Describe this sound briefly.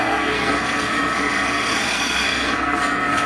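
A turning tool shear scraping the sides of a cocobolo piece spinning on a wood lathe.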